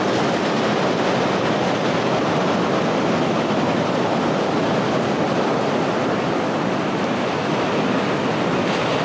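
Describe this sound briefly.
Ocean surf washing onto a beach at low tide: a steady rush of breaking waves that swells slightly louder now and then.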